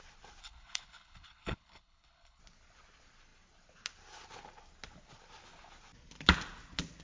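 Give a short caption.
Wood being chopped.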